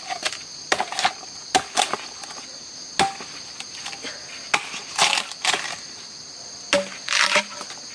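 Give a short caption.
Machete blows chopping and splitting a bamboo stem: many sharp, irregularly spaced strikes with a woody splintering crack. A steady high insect drone runs underneath.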